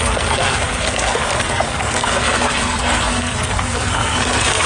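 Floodwater flowing, a steady rushing and gurgling noise with a low rumble and a faint steady hum underneath.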